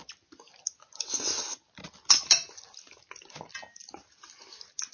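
A person chewing a spoonful of canned sprats in tomato sauce, with wet mouth sounds and smacks, and a sharp click a little over two seconds in.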